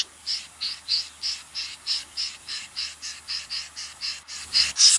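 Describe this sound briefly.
Recorded lure call of a snipe-type wading bird.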